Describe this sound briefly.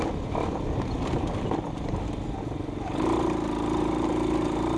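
A vehicle engine running, its pitch rising slowly in stretches with short breaks between, as under acceleration.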